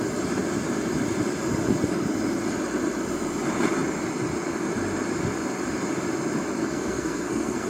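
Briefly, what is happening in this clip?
Gas torch running steadily, its flame held against a block of wood to test how it burns.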